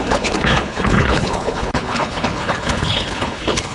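Wet wash mitt rubbing over a car's body panels as shampoo is wiped off, with scattered light knocks and a brief high squeak about three seconds in.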